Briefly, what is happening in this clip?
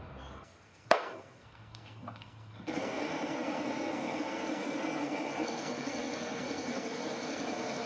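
Metal lathe turning a steel roller blank, the cutting tool running along it to strip the mill scale.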